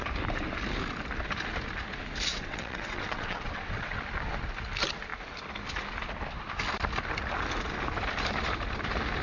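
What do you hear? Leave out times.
Mountain bike descending a dry, stony dirt singletrack, heard through a GoPro's microphone: a steady rumble and rattle of tyres on dirt and loose stones, with a few sharp clicks.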